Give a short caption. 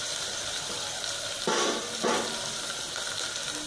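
Chopped vegetables sizzling as they fry in oil in an aluminium pressure cooker, stirred with a wooden spatula.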